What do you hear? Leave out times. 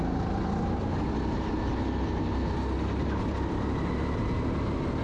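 A car engine running continuously at speed, its pitch rising and falling with the revs.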